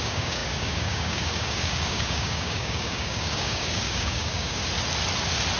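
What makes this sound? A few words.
ambient hiss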